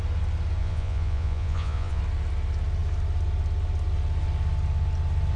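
Jeep Wrangler TJ's engine idling steadily, a low rumble heard from inside the cabin.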